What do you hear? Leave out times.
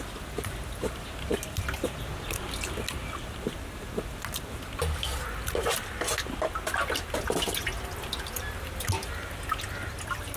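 Water dripping and splashing as wet murrel (snakehead) fish pieces are handled over a metal plate, in scattered small drips and taps.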